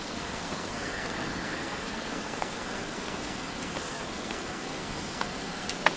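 Steady rain falling, an even hiss with a few sharp drop-like taps, the loudest about five and a half seconds in.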